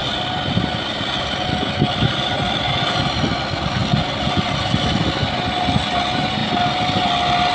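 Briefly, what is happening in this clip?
Kubota tractor's diesel engine running under load as its rear rotary tiller churns through flooded paddy mud.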